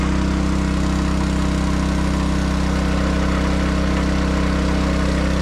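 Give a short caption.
Small engine-driven water pump running steadily while it pumps water through a hose.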